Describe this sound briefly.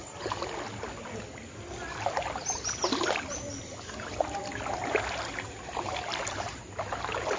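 Footsteps wading through shin-deep floodwater: repeated sloshing splashes at a walking pace.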